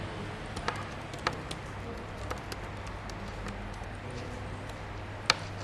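Computer keyboard typed on in scattered, irregular keystroke clicks, with one louder click near the end, over a low steady hum.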